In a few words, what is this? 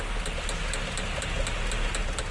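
fuel pump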